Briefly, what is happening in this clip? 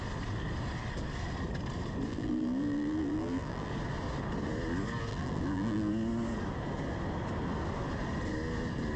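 KTM 250 EXC two-stroke enduro motorcycle engine being ridden hard on a trail, the revs repeatedly rising and falling as the throttle is worked on and off.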